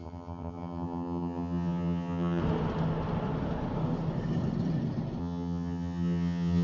Güterzug Bahnhof Sanssouci
The sound of Germanys economic veins. Freight train... freight train.